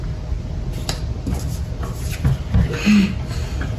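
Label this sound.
cardboard cards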